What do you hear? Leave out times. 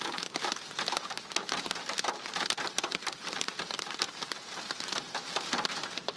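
Torrential rain and hail pelting a vehicle's windshield and roof, heard from inside the cabin: a dense, steady rattle of countless small impacts.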